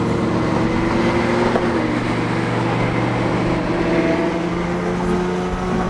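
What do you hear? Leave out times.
Car engine accelerating.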